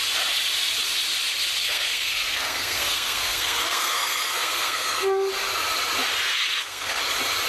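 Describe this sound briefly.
Steam locomotive working slowly.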